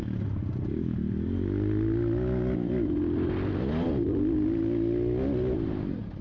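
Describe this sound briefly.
Apollo RXF 150 pit bike's single-cylinder four-stroke engine being ridden hard.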